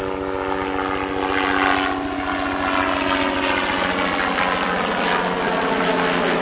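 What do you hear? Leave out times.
Aircraft flying over.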